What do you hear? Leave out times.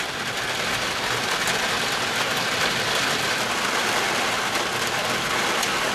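Steady rain pouring down.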